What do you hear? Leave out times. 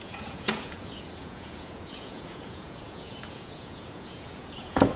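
Knocks and clacks of a cant hook on a log and the steel sawmill bed as the log is levered over.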